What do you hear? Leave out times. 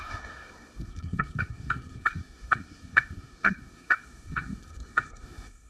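Wild turkeys calling: runs of short, evenly spaced yelping notes and gobbling.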